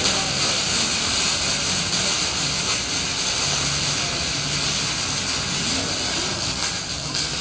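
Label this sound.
MIG welder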